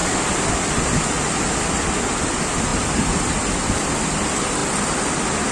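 Steady rain falling, a continuous even hiss with no breaks.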